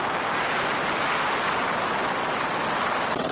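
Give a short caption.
Helicopter in flight heard from on board: steady engine and rotor noise.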